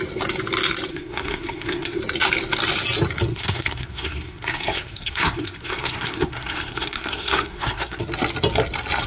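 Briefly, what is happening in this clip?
Frozen pumpkin chunks clattering and knocking as they are handled and dropped into a cooking pot.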